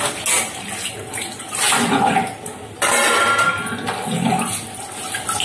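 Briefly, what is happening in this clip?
Tap water running into a kitchen sink as steel and plastic dishes are rinsed and washed by hand.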